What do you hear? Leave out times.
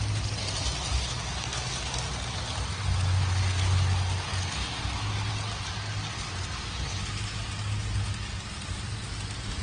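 HO scale model train running along Bachmann E-Z Track.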